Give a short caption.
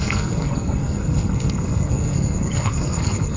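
Wet mud and water squelching and splashing in short scattered bursts as clumps of rice seedlings are pulled up by hand from a flooded seedbed.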